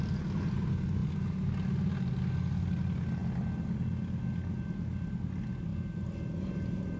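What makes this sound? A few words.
crossing bell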